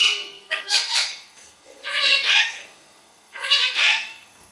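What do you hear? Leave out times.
Rose-ringed parakeet calling over and over.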